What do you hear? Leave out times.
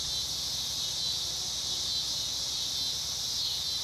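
Steady chorus of insects, a continuous high-pitched shrill trilling with no breaks, over a faint low rumble.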